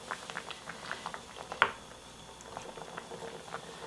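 Rice-water broth simmering in a pot with mackerel and radish, bubbling with many small irregular pops. A single sharper click about two seconds in.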